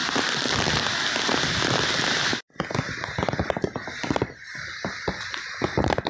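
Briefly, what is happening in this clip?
Typhoon wind and heavy rain rushing and buffeting against a phone microphone.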